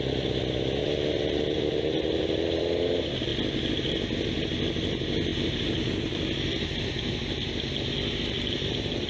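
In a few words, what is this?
motorcycle engine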